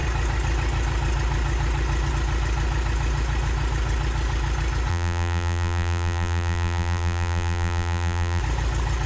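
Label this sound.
aircraft engine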